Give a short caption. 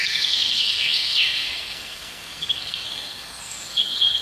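Wild birds calling and singing.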